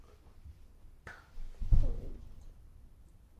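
A loud, low thump about one and a half seconds in, close to the microphone, as an arm brushes past on the carpet. A sharper click comes just before it, and a few light clicks follow as small toy monster trucks are picked up and handled.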